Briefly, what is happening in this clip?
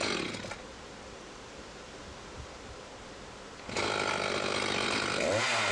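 Gasoline chainsaw running in bursts.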